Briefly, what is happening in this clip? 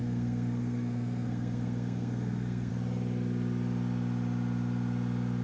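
Mercedes OM642 3.0 V6 diesel running with its catalytic converter removed, the exhaust left open behind the turbo, during an exhaust back-pressure test.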